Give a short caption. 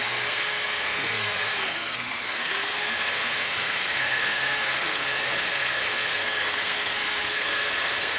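A motor-driven drain-cleaning machine running steadily.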